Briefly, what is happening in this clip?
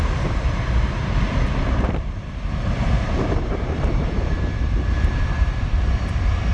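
Jet airliner engines on an airport's runways and taxiways, heard as a loud steady rumble.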